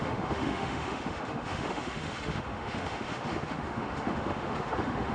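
Steady rush of wind buffeting the microphone of a camera on a moving bicycle.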